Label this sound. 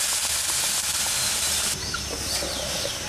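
frying pan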